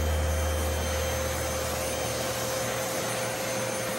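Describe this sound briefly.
Vacuum cleaner running steadily with a motor whine as it cleans debris off a wooden tabletop.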